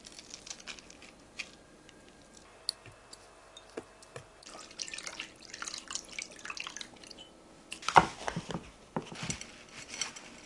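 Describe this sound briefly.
Kitchen knife chopping on a cutting board.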